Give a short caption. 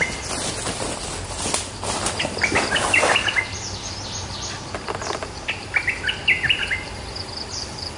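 Bulbul singing.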